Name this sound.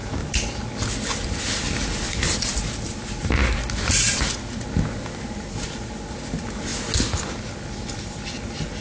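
pocket knife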